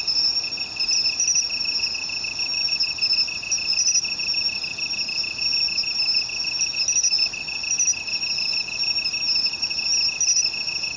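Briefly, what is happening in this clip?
Crickets and other insects singing in grass. First comes a steady, pulsing trill.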